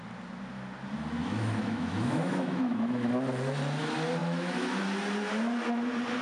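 Porsche 911 GT3's naturally aspirated flat-six accelerating up a car-park ramp, the revs rising sharply about a second in and then pulling steadily higher, echoing off the concrete.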